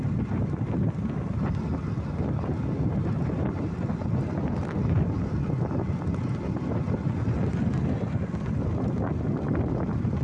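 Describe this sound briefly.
Motorcycle engine pulling away and picking up speed.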